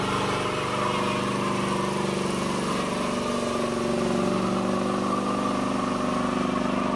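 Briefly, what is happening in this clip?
Classic convertible muscle car doing a burnout: the engine is held at high revs with the rear tyres spinning against the pavement. The sound is loud and steady, with the pitch wavering only slightly.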